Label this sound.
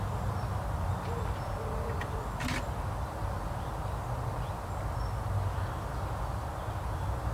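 outdoor ambience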